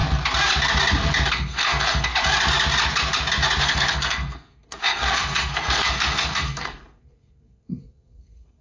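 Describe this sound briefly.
Small engine of a Chinese four-wheeler (ATV) cranking in five separate start attempts.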